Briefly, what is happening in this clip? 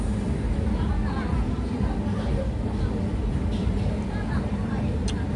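Busy street ambience: a steady low rumble with indistinct voices of people talking in the background.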